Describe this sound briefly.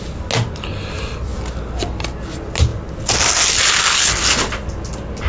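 Trading cards and their packaging handled on a tabletop: two sharp clicks.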